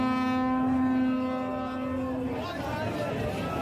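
A horn sounding one long, steady note for about two and a half seconds over the din of a crowd, then crowd shouting and chatter; the sound drops out for an instant just before the end.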